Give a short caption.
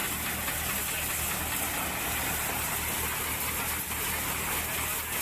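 Prakash multi-crop thresher running steadily, with the low, even throb of the engine that drives it.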